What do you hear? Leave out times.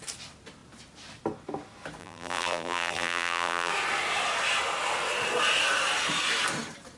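Siegley #7 jointer plane cutting long shavings from a straight-grained pine board.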